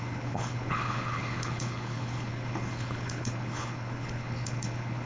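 A few faint, scattered clicks of a computer mouse, over a low steady hum.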